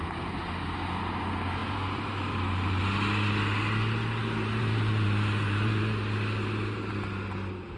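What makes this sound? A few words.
truck engine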